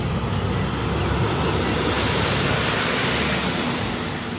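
A semi-truck tractor driving past: engine and tyre noise swells to a peak around the middle and then eases off toward the end.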